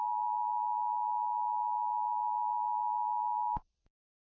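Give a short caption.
Emergency Alert System signal: three short, harsh bursts of SAME header data.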